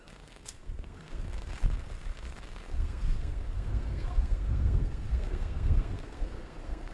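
Wind buffeting the microphone in uneven low rumbling gusts, starting about half a second in and heaviest in the middle.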